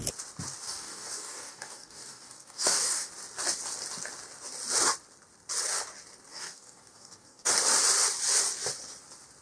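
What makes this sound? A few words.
plastic bag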